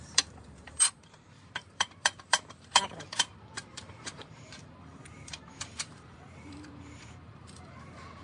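Metal gearbox parts and hand tools clinking and knocking against each other as a gearbox is put together: a quick run of sharp metallic clinks in the first few seconds, then a few single ones.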